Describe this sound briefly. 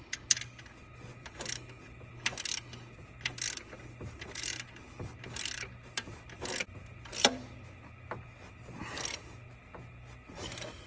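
Ratchet wrench clicking and metal tools clinking in short, irregular bursts as the new alternator's mounting bolts are snugged down, over a steady low hum.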